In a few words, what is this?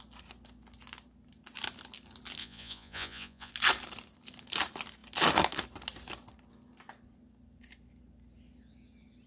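booster pack wrapper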